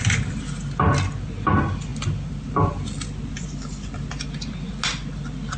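Folded paper slips rustling in a bowl as one is drawn out and unfolded, with a handful of sharp knocks, the two loudest about a second and one and a half seconds in.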